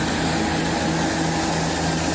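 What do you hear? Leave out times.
Crawler bulldozer's diesel engine running at lower revs.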